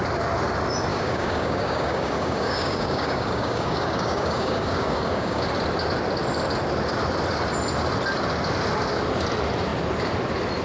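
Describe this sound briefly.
Empty covered hopper wagons of a grain freight train rolling past: a steady rumble of steel wheels on the rails, with a few faint short squeals from the wheels now and then.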